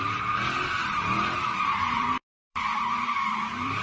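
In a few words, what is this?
car burnout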